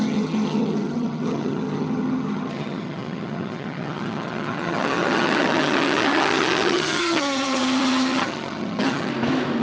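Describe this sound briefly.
GT3 race cars at speed one after another, among them a McLaren 720S GT3 and an Audi R8 LMS evo: engine notes rise as they accelerate and drop in steps at each upshift, several times over.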